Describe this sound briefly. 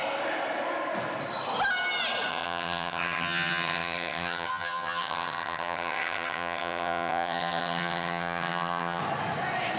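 Sounds of basketball play on a hardwood gym floor: the ball bouncing and sneakers squealing, echoing in a large hall, with voices around the court.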